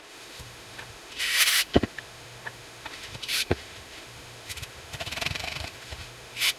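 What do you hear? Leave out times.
Workbench handling of disassembled reciprocating-saw parts: a few short hissy rustles, as of wiping or brief spraying, and several sharp clicks and taps of small parts being handled and set down.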